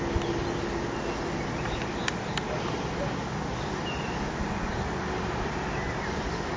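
Wind noise on the microphone outdoors: a steady hiss with a low flutter, and a faint steady hum that fades out a little over a second in. A couple of sharp clicks come around two and a half seconds in.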